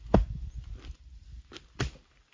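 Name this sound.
tool strikes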